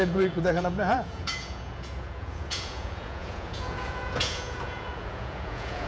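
A man speaks briefly, then a Toyota VVT-i petrol engine idles with a steady low rumble. A few sharp clicks or knocks come through, about a second and a half, three and four and a half seconds in.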